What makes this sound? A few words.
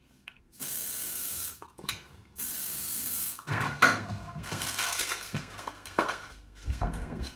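kitchen items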